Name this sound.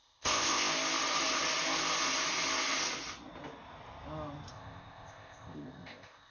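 power tool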